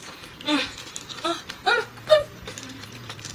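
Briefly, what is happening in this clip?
A woman giggling in short pitched bursts, with breathy, hissing laughs in between.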